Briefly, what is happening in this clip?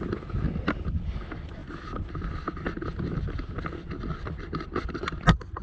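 Footsteps walking through long dry grass, with rustling of clothing and camera gear at each stride.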